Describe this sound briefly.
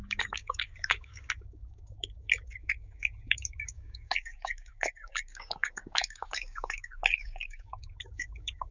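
A cat eating wet minced chicken-and-egg food close to the microphone.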